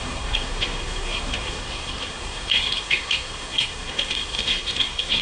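Irregular light clicking of small metal hardware being handled as M6 bolts and nuts are fitted into the inner rail of a roof-top tent's base, with one sharper click about two seconds in.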